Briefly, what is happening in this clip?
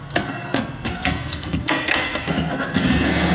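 Chaocheng automatic bra sewing machine: a few sharp clicks and knocks as the bra is set in the machine's clamp.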